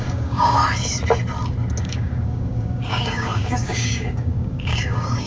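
Hushed whispering in three short stretches, with a single sharp tap about a second in, over a steady low hum.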